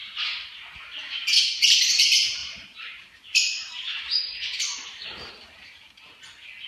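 Small caged pet birds chirping in high-pitched bursts, loudest about one and a half to three seconds in and again around three and a half seconds, with a shorter burst near the end.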